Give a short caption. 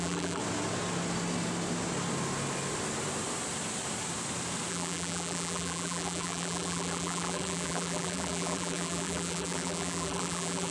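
Abplanalp TFG grinder running steadily, its grinding head surfacing small aircraft brake pads carried on the wet conveyor belt: a loud, even hiss over a steady low hum.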